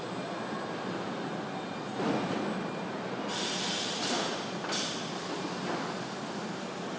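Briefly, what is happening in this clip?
Steady clattering din of a car body-shop assembly line, with robots and conveyors working on steel body shells.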